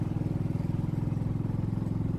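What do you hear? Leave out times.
A motor vehicle's engine running steadily while travelling.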